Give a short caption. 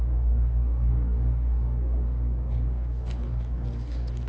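Steady low throbbing hum of machinery running in the workshop.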